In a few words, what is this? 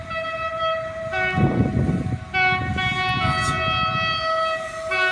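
train horn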